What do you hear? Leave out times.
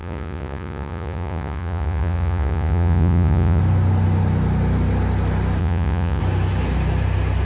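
JR Shikoku 2700 series diesel multiple unit pulling out of the platform.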